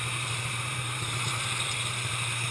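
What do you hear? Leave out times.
Ski-Doo snowmobile engine running at a steady pitch.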